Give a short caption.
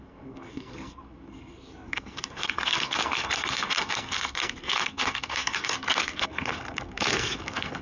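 Plastic candy pouch being torn open and crumpled by hand.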